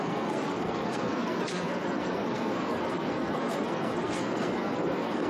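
Steady rushing room noise with a few faint ticks scattered through it.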